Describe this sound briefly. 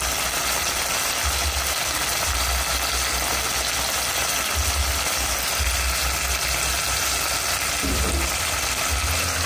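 Chopped onion and tomato sizzling as they sauté in oil in a stainless steel pot.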